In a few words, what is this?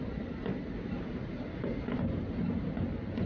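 fireworks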